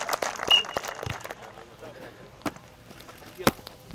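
A few sharp, irregularly spaced slaps of hands striking a volleyball, the strongest just under a second in and near the end, over faint players' voices.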